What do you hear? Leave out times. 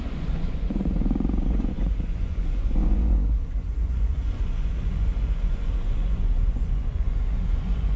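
A moving car's engine and road noise heard from inside the cabin: a steady low rumble that swells and eases a little as the car drives on.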